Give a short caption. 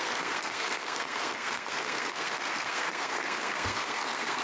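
Audience applauding: dense clapping from a large crowd that holds steady without a break.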